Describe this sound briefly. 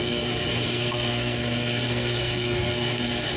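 A rapid, evenly spaced series of faint high chips, an eastern chipmunk's barking alarm call, over a steady low electrical hum that is the loudest sound.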